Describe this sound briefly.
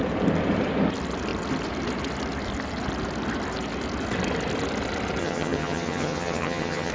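Beef bone curry boiling in a metal pot over a wood fire.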